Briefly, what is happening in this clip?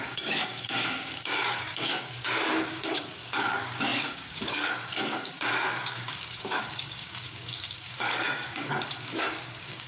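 Chopped garlic and chili sizzling in hot oil in a metal pan, with a spatula scraping and knocking against the pan as it stirs them.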